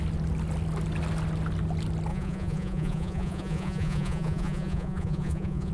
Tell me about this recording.
Western tip of Tommy Thompson Park. Zoom H4n with standard foam wind cover. Begins with sound of what appeared to be a dredging boat or something similar, leaving a harbour area off to the right. Later, a pleasure cruiser comes in from the left, towards the harbour. Eventually, wakes from the two boats can be heard breaking on the shore.